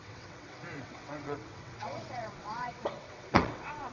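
Distant, unintelligible voices of people talking, with one sharp knock a little before the end.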